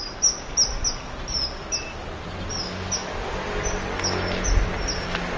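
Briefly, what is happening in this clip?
Common kingfisher calls.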